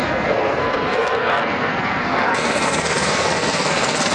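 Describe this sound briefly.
Sikorsky HH-60 Pave Hawk helicopter running close by, its twin turboshaft engines and main rotor making a steady, loud rush with a rapid rotor beat as it hovers low and taxis.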